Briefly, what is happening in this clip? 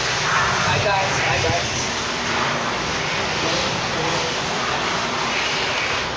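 American Standard Madera flush-valve toilet being flushed.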